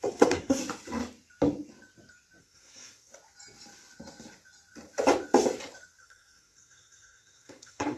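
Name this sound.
rolling pin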